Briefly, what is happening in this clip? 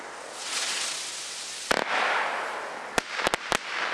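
Weco Fata Morgana firework cake firing a run of shots.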